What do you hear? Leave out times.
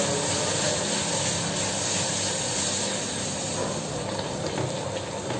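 A club kachori deep-frying in hot oil in a kadai, the oil sizzling steadily around it.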